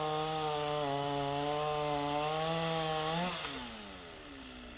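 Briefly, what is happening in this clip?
Chainsaw cutting into the trunk of a dead poplar in several revved bursts: a couple of short ones.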